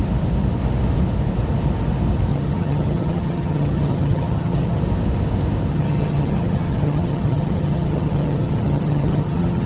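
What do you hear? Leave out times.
Steady road and engine noise inside the cabin of a vehicle driving at highway speed: a constant low rumble with faint steady tones over it.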